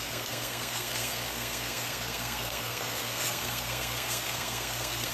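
Cast iron skillet of deer meat, peppers and onions sizzling and steaming in its own juice, with faint crackles, over a steady low hum.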